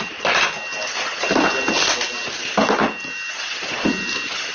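Plastic shrink wrap being slit and torn off sealed hockey card boxes: a string of short crinkling rips and rustles at irregular moments, with the boxes handled on a table.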